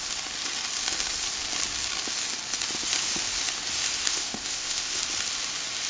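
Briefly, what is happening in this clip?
Raw marinated chicken breasts sizzling on the hot grate of a charcoal kettle grill over mesquite charcoal.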